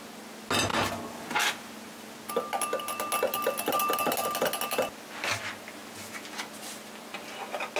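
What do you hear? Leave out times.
Dishes and utensils being handled.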